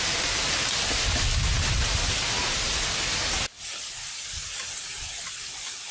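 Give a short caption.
Cooked palm grubs tipped from a wok into a metal bowl, clattering briefly.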